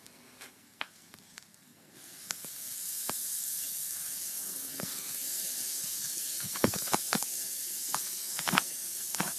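Lush Sakura bath bomb fizzing in bath water: a steady high hiss that starts abruptly about one and a half seconds in and quickly swells, the sign of a fast-fizzing bomb. Several sharp clicks sound over the hiss in the second half.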